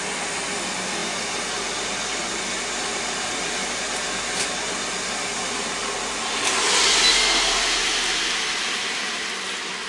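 Ninja Foodi's crisping-lid fan running steadily in bake/roast mode. About six and a half seconds in, as the lid is lifted, the noise swells briefly, then dies away gradually as the fan winds down.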